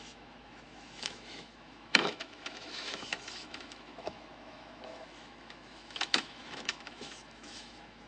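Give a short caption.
Clicks and knocks of a metal portafilter being filled, tamped and handled.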